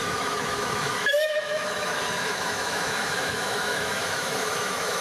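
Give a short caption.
Steam locomotive letting off steam, a Bulleid West Country class Pacific, 34046 Braunton.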